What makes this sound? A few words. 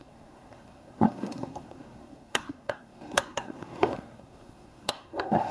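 socket wrench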